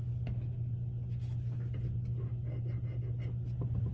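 Steady low electrical hum with faint small clicks and light rubbing from hands handling a small capacitor, shorting its leads to discharge it.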